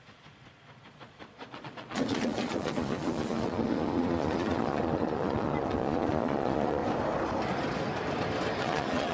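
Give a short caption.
Narrow-gauge steam train approaching and passing close by: the locomotive's rhythmic chuffing builds up.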